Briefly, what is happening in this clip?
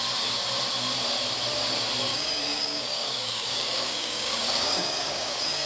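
Parrot AR.Drone quadcopter hovering, its four motors and propellers giving a steady whine whose pitch wavers slightly as the drone shifts position.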